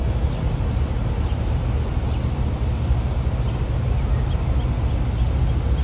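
Wind buffeting the microphone in a steady low rumble, with faint bird chirps scattered throughout.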